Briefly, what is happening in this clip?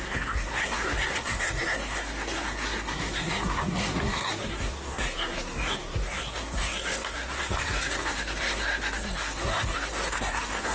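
French bulldogs panting and snuffling while moving about close by.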